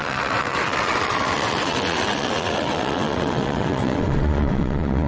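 Military aircraft flying past: a steady roar whose pitch falls slowly, with a deeper rumble growing stronger about three and a half seconds in.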